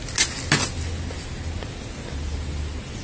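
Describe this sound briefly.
Pruning shears snipping twigs off a jaboticaba bonsai.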